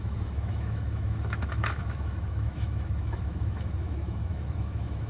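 Motorboat under way, a steady low rumble, with a few faint clicks about one and a half seconds in.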